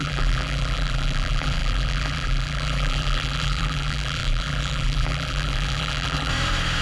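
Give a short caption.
ATV engine running steadily under way, its pitch wavering a little with the throttle.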